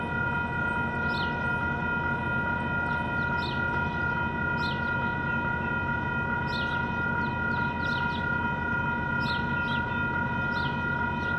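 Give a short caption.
Railroad crossing warning bell ringing continuously, with the flashing crossing signals active.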